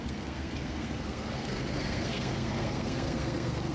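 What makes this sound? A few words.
traffic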